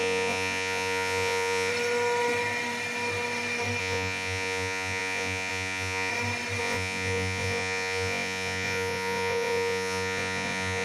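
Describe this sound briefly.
CNC router spindle running with a steady whine as it carves a teak panel.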